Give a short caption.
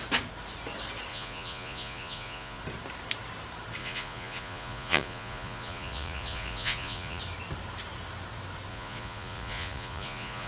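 Light knocks and taps of a walnut board being handled and laid onto a glued hickory blank.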